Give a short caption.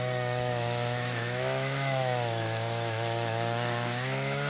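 Modified petrol brush cutter running under load as it cuts tall grass, its engine pitch wavering up and down with the throttle.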